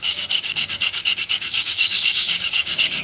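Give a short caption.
A hard lotus seed rubbed fast back and forth on sandpaper, a quick run of even scratching strokes. It is scarifying the seed's pointed end so that it will germinate.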